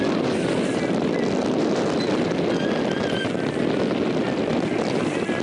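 Steady wind buffeting the microphone over the rush of water past the hull of a sailboat under way.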